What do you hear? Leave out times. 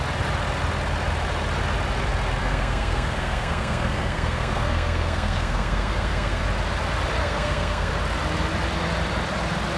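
Scania R730's V8 diesel engine running at low speed as the tractor unit pulls a very heavy abnormal load, its note slowly rising and falling.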